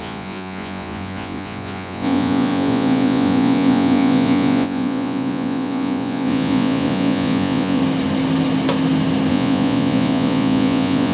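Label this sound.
electric motor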